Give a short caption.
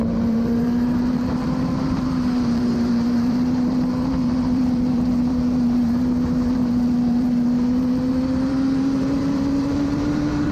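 Engine of a 2017 BMW S1000RR inline-four sportbike with an Akrapovic exhaust, running at steady high revs, heard from on board over wind rush.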